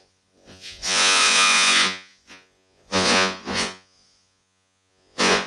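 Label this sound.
cordless screwdriver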